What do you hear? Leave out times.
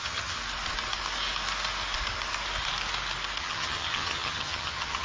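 HO-gauge model train of red diesel railcars rolling past, its metal wheels running on the track with a constant rapid clicking over the rail joints.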